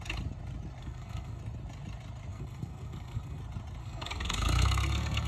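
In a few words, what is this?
tractor engine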